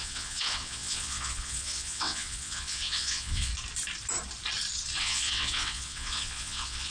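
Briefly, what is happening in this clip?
Chicken pieces frying in coconut oil in a kadai: a steady sizzling hiss with frequent sharp crackles and pops.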